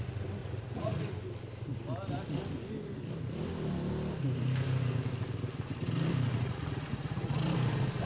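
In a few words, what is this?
motorcycle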